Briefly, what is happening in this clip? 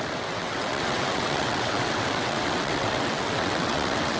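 Steady rushing of whitewater rapids on the Potomac River.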